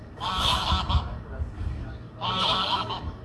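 Geese honking: two loud, pitched honking calls about two seconds apart.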